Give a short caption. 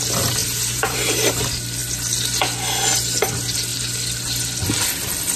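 Chopped poblano peppers and scallions sizzling in hot melted butter in a stockpot as they are scraped in from a cutting board, with a few sharp knocks.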